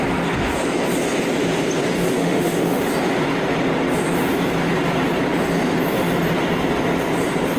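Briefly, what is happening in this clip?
Kawasaki R211A New York City subway train pulling into the station from the tunnel and braking to a stop.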